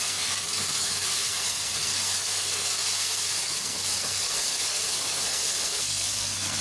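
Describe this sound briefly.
Shingle gravel poured from a bag into the hole around a bollard housing box.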